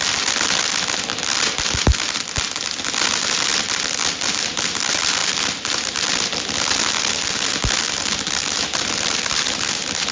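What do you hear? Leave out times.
Everlasting Mayhem fountain firework by Pyro Demon spraying sparks: a steady, loud hiss thick with crackling pops.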